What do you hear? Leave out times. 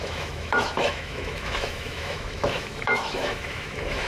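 Wooden spatula stirring and scraping strips of pomelo peel around a nonstick wok, with irregular knocks of the spatula against the pan over a light sizzle.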